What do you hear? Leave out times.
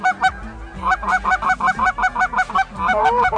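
Canada goose hunting calls blown loud and fast.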